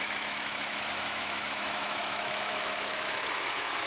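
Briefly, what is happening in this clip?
Volvo S70's turbocharged 2.4-litre inline-five idling steadily, heard under the open hood.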